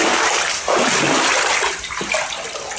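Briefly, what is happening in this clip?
Footsteps wading through shallow floodwater on an apartment floor, the water sloshing and splashing with each step.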